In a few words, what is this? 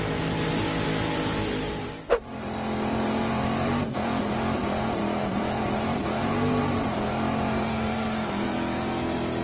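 car engine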